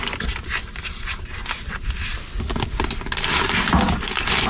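Packaging being handled: a plastic-wrapped screen and foam inserts rustling and scraping in a cardboard box, with a soft knock about four seconds in.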